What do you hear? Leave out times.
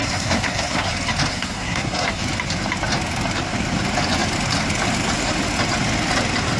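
A JCB 3DX backhoe loader's diesel engine running steadily while the machine moves and works its front loader bucket.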